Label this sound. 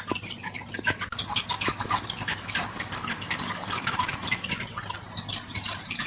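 clicks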